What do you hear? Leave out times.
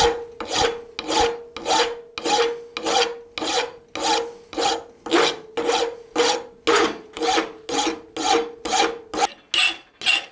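Hand file cutting forged steel clamped in a bench vise.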